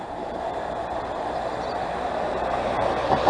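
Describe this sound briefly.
A vehicle passing along the street.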